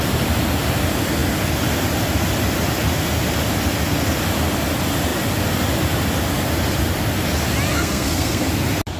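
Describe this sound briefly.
Fast whitewater river rushing over rapids, a steady dense noise.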